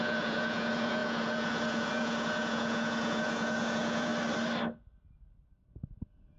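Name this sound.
mini tractor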